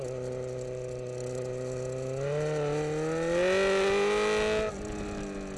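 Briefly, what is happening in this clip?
Suzuki GSX-R sportbike engine heard on board, its revs climbing and dropping over and over as the throttle is opened and closed through a run of bends.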